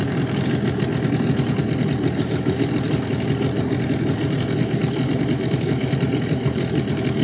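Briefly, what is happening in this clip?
A boat engine running steadily with a fast, even pulse, unchanged throughout.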